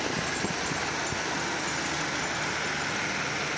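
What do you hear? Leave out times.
Motorcycle taxi's engine running on the move through city traffic, rising and falling in pitch as it speeds up and slows, under a steady rush of wind and traffic noise.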